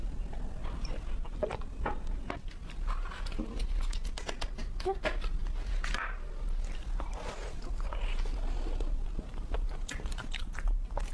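Close-miked drinking, plastic handling and chewing sounds: a run of sharp clicks and crackles over a steady low hum.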